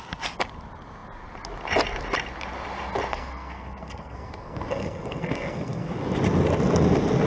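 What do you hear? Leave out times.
Longboard wheels rolling on a tarmac path. A few sharp knocks and clacks come first.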